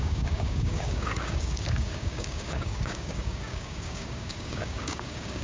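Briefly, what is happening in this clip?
A small metal blade cutting and scraping at the fibre binding wrapped round the fused trunks of a potted tree.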